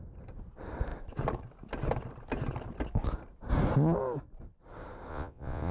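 Pocket bike's small engine being cranked over and over with its hand-operated starter, a run of short, irregular mechanical strokes without the engine catching. It won't fire because the fuel tap is turned the wrong way, shut off.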